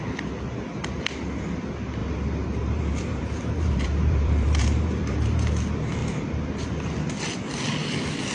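Paper rustling and small crinkles as a small child fingers and pulls at the pages of a notepad, ending in a louder burst of rustling near the end. A low hum swells and fades in the middle.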